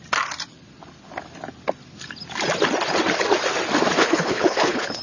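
A few light knocks from a plastic toy truck being handled, then from about two and a half seconds in, water splashing and sloshing as a hand scrubs a toy in a tub of foamy soapy water.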